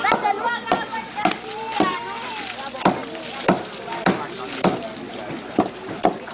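A steady run of sharp chopping blows on wooden timbers, about a dozen, roughly one and a half a second.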